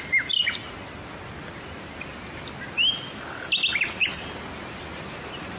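Small birds chirping: a quick run of short chirps at the start, then a quiet gap and two more bursts of higher chirps in the middle.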